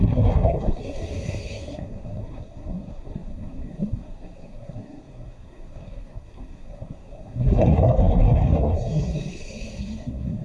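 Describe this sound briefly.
Scuba diver breathing through a regulator underwater.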